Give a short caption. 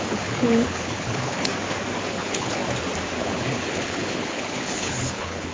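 Steady rain falling, an even hiss with a few light drips and clicks.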